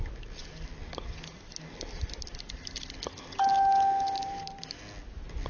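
A single clear ding about three seconds in, ringing on one pitch and fading away over about a second and a half, over faint rapid high ticking.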